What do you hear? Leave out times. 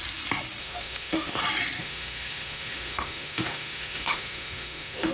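Sliced cabbage, carrots and garlic sizzling in oil as they cook down in a stainless steel pot, stirred with a spoon that scrapes and knocks against the pot at irregular moments.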